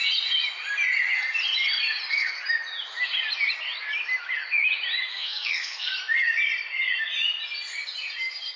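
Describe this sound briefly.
Chorus of several songbirds singing and calling over one another: quick chirps and warbled phrases overlapping densely, with a few lower whistled notes.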